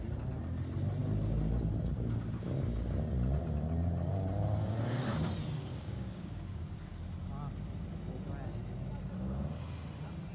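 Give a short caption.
Modified drift cars' engines running in the yard and revved hard several times.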